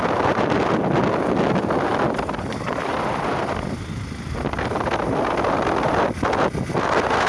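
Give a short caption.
Wind rushing over the microphone of a moving vehicle, with engine and road noise underneath.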